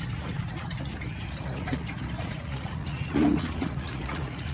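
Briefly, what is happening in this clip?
Several pigs feeding at a trough, wet slurping and smacking of mouths in liquid feed in a steady irregular patter.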